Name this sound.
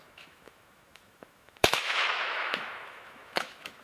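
rifle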